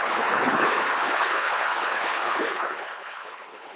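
Steady rushing hiss of water, fading out over the last second.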